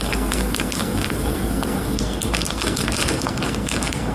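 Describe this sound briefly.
Clear plastic sheet lining a container crinkling as a silicone spatula presses down the crumb-topped layer of an ice cream cake: a run of irregular crackles.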